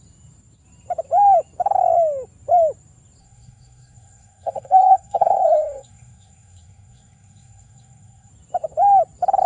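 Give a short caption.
Spotted dove cooing: a phrase of three or four deep, falling coos.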